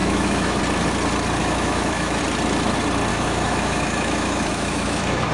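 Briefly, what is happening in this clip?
Portable band sawmill running under power from its Honda GX390 single-cylinder engine, the band blade cutting through a log with a steady engine drone and saw noise.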